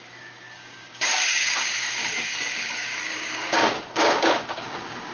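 Pneumatic door of a 12-series passenger coach opening: a sudden loud hiss of compressed air about a second in, fading slowly, then three short sharp bursts of air around three and a half seconds in.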